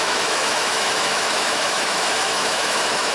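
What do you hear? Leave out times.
Kubota DR575 five-row rice combine harvester running under load as it cuts and threshes standing rice.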